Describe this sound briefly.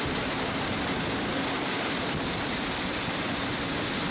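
Steady rush of wind and wheel-on-rail running noise from an electric-hauled passenger train heard at an open carriage window.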